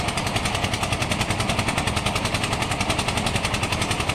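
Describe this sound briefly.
Portable rice thresher running under load, its small engine and spinning threshing drum making a loud, steady mechanical noise with a fast even beat, as bundles of rice stalks are fed in.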